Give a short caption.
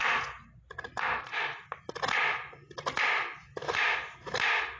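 Kitchen knife slicing through raw cabbage and carrots.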